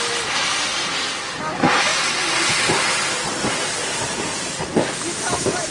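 Miniature LBSCR Atlantic 4-4-2 steam locomotive moving off slowly, with a loud, steady hiss of steam from its open cylinder drain cocks. A few sharp knocks from the wheels and motion come through, the loudest about two seconds in.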